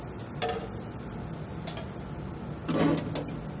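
Low steady room hum with a few light clicks, and one short voice sound about three seconds in.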